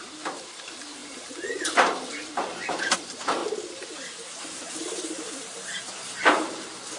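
Domestic pigeons cooing in low, repeated phrases, with a few short higher whistled notes and several sharp knocks, the loudest about one and a half and six and a half seconds in.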